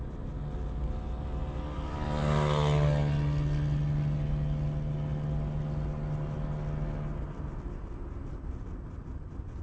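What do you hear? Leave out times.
Road vehicle driving: steady engine hum and road noise.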